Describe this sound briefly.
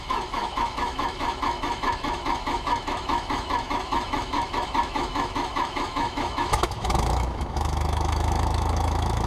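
Piper Warrior's four-cylinder Lycoming O-320 engine being started.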